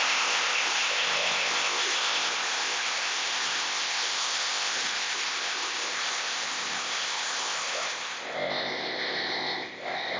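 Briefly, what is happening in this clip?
O gauge three-rail model trains running on the layout: a steady rushing rumble of wheels on track.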